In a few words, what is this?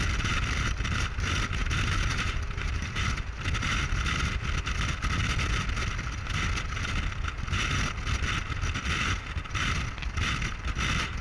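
wind noise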